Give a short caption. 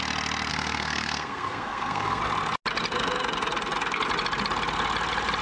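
Massey Ferguson tractor's diesel engine running steadily under load as it tows a sand-laden trolley through soft wet sand.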